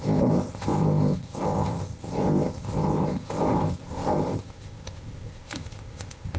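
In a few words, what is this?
spirograph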